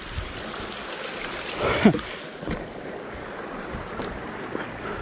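Mountain bike running down a dirt downhill trail: steady wind noise on the action camera's microphone, with the tyres and bike rattling over the ground. A short sound falling in pitch cuts through about two seconds in.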